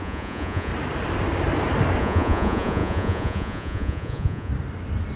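A car passing by, its road noise swelling to a peak about halfway through and then fading, with wind rumbling on the microphone.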